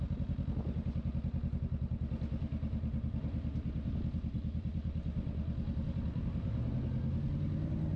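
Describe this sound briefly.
Honda Rebel 500's parallel-twin engine running at low revs with a steady pulse.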